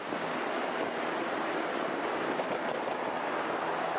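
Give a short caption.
Steady rush of churning seawater between the hulls of two ships steaming close alongside each other while refuelling at sea.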